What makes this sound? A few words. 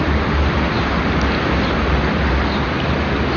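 ambient noise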